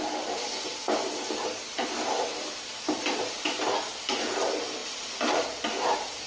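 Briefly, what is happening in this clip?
Wooden spatula stirring and scraping a thick tomato-onion masala around a black kadai, in a series of irregular scrapes over a steady sizzle as the masala fries down in oil.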